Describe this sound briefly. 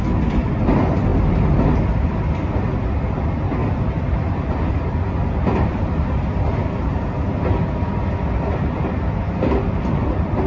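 JR 221 series electric train running along the line, heard from on board: a steady rumble of wheels on rail with clicks over rail joints at irregular intervals. A faint high hum comes and goes.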